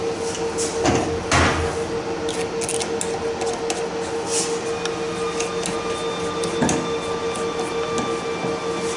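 Metal tools and injector parts being handled on a steel workbench: small clicks and clanks, with one sharp metallic knock about a second in and a lighter one later, over a steady hum.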